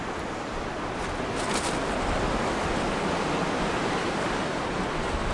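Wind blowing steadily over a wooded hilltop, a rushing noise with some low rumble that swells a little about one and a half seconds in.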